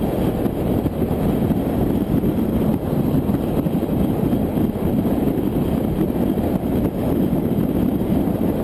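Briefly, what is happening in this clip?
A car cruising at highway speed: a steady rush of wind and road noise with the engine's drone underneath, unchanging throughout.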